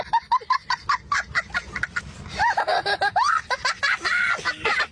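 A young boy laughing hard: high-pitched, squealing laughter in quick gasping bursts, rising and falling in pitch.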